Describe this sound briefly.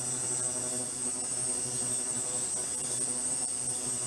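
Ultrasonic cleaning tank running: a steady buzzing hum made of several held tones.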